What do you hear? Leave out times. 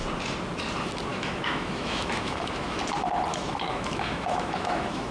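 German Shepherd puppy chewing a hard, crunchy dog treat.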